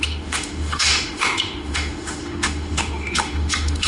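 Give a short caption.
Close-up eating sounds: wet chewing clicks and lip smacks on wide starch noodles.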